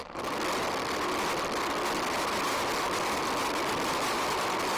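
PlasmaCar ride-on toy's wheels rolling fast over rough asphalt right beside the camera, a loud steady rolling rumble that comes up suddenly just after the start.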